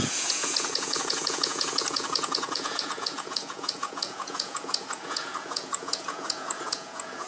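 Willcox & Gibbs hand-crank chain stitch sewing machine stitching fabric as its hand wheel is turned: a quiet, light, even ticking of the needle mechanism, about seven ticks a second, slowing toward the end. Just before the stitching starts there is a soft low thump.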